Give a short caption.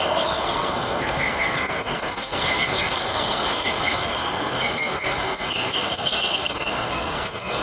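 Dawn chorus of many small songbirds, a dense scatter of short chirps and trills over a steady background hiss.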